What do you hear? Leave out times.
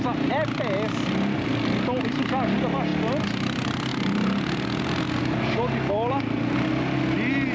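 CFMoto CForce 520 ATV's single-cylinder engine running steadily as the quad is ridden along a dirt trail, heard from the rider's seat.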